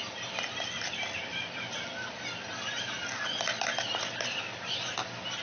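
A metal spoon scooping thick whipped Milo foam onto a glass mug of iced milk, with a quick run of sharp clinks about two-thirds of the way through as it knocks against the glass and bowl. Faint high wavering chirps go on underneath.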